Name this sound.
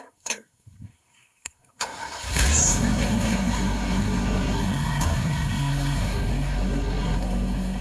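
car engine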